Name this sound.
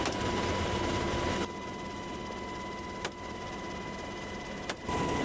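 rifle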